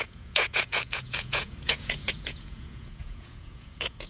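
A rapid, irregular run of sharp clicks and crackles, several a second. It pauses for about a second and a half in the middle and starts again near the end.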